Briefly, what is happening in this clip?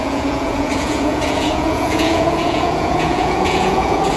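Vancouver SkyTrain Expo Line train accelerating past, its linear induction motor drive whining in a tone that rises steadily in pitch over the rumble of the wheels on the rails, with light clicking from the wheels. The sound grows a little louder as it goes.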